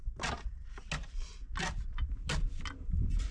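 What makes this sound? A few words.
stones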